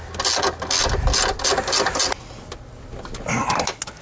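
A 15 mm ratcheting wrench clicking as it tightens the bolt on the upper engine mount. A quick run of clicks fills the first two seconds or so, and a few more come near the end.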